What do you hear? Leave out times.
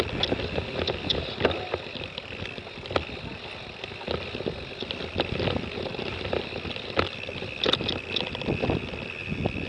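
Mountain bike rattling and knocking over a rough, rocky dirt trail, picked up by a Garmin VIRB action camera mounted on the rider or bike, with wind on the microphone. Many short knocks and clatters come from the bumps, over a continuous rushing noise and a steady high tone.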